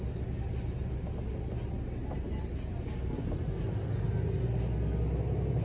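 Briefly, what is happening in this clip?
Road and engine noise heard from inside a moving vehicle.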